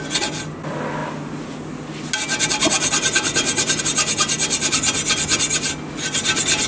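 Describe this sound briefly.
A flat steel hand file rasping back and forth across a wooden knife handle and its rivets.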